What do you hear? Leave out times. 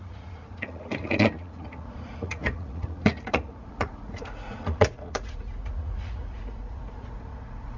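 Irregular sharp clicks and clinks of a heavy battery cable and its lug being handled and fitted at the terminals of a battery on-off switch, over a steady low hum.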